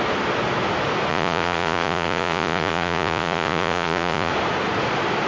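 Steady rushing of fast river water in rapids, an even hiss with no rhythm or changes.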